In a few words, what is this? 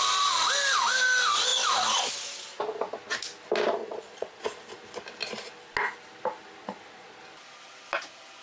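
power drill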